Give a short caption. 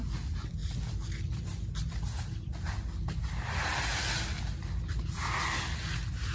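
A rake scraping over paving stones and rustling through cut hedge leaves as the clippings are gathered into a pile.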